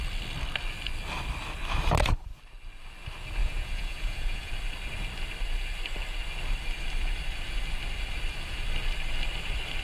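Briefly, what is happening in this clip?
Kick scooter rolling fast down a steep paved hill: a steady rush of wheels on asphalt with wind on the microphone.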